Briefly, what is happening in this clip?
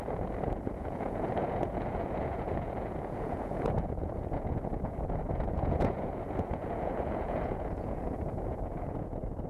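Wind buffeting a head-mounted camera's microphone.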